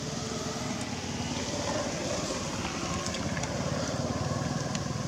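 A motor engine running steadily at a low, even hum, with a few faint clicks over it.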